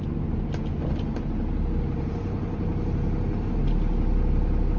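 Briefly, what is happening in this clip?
Dennis Trident 2 double-decker bus's Cummins ISCe diesel engine, heard from inside the passenger saloon.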